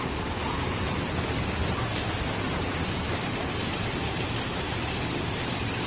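Rain falling steadily, an even hiss with no separate drops or other sounds standing out.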